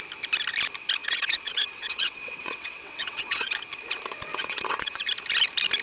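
Gritty scraping and crackling of foundry green sand being pressed, packed and smoothed by hand in a steel molding flask, a rapid run of small rasps with no pause.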